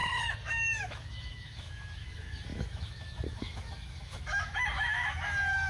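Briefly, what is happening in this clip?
Gamecocks crowing from their cages.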